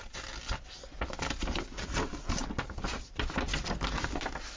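A folded paper poster being unfolded by hand, the paper rustling and crinkling in quick, irregular crackles.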